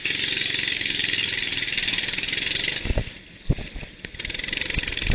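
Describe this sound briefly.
A racing kart's engine, heard from the kart itself.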